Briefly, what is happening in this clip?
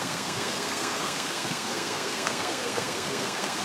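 Outdoor background noise with indistinct voices of people.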